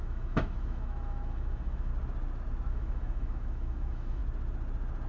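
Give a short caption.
Irisbus Crossway LE city bus running along: a steady low diesel engine and road rumble.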